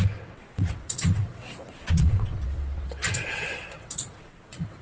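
Scattered clicks and taps on a computer mouse and keyboard, with a low thump a little after two seconds in.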